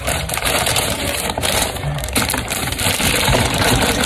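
Zip-top plastic bag crinkling and rustling as it is squeezed and worked by gloved hands to push shea butter out of it, a dense run of small crackles that grows a little louder near the end.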